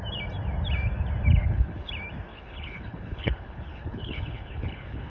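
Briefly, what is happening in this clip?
Birds calling over and over in short chirps, over a low rumble of wind on the microphone that swells in gusts.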